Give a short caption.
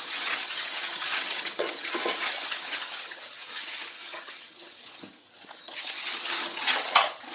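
Plastic packing bag rustling and crinkling as it is handled.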